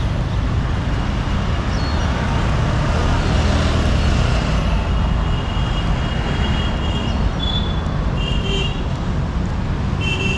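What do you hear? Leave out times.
Steady street traffic, vehicles rumbling past, with brief high-pitched tones now and then.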